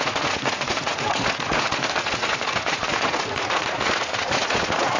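Firecrackers bursting in a rapid, unbroken stream of sharp cracks, many a second.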